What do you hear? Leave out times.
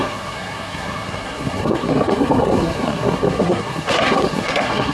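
CAT 262D skid steer's diesel engine running as the machine drives along with its loader arms raised, with irregular knocks and gusty noise over it.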